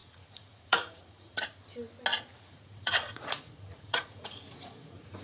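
A serving spoon clinking and scraping against a metal pot of cooked pea pulao as the rice is scooped out for serving, about half a dozen sharp clinks.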